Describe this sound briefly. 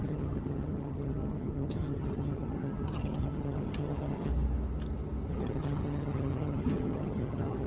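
A person eating spaghetti with a fork: chewing and sucking in mouthfuls of noodles, with a few light clicks, over a steady low hum from the kitchen.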